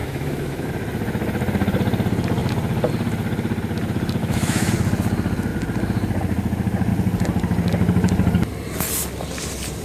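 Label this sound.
vehicle engine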